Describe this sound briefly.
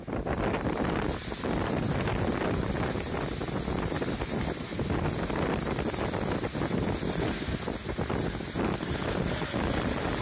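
Grain pouring from an overhead loading spout into a rail hopper wagon: a continuous rushing hiss, with gusts of wind on the microphone.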